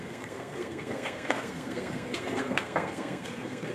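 Indistinct low voices in the room with a few sharp knocks and shuffles as people move about.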